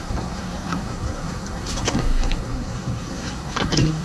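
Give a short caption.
Scattered clicks, taps and rustles of gloved hands working a thin power cable and plastic parts around the fuse box in a pickup's engine bay.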